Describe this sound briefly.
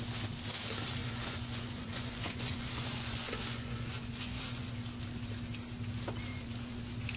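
Metallic tinsel and cellophane crinkling and rustling as a puppy moves through it, in many short crackles, over a steady low hum.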